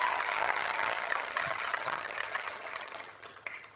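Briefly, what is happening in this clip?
Audience applauding and cheering.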